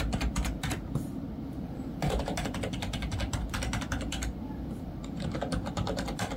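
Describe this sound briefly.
Typing on a Skydigital NKEY 8K membrane gaming keyboard.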